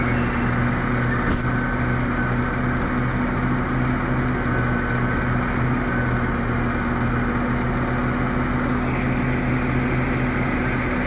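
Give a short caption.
Heavy diesel engines of a large hydraulic mining excavator and a Cat 777D haul truck running steadily as the excavator digs and loads.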